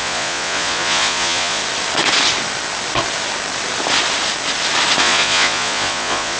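Pillowcase and bedding rustling in several short bursts as a cat paws and grabs at an arm inside the pillowcase; the loudest rustle comes a little over one and a half seconds in, with a brief sharp tap about two and a half seconds in.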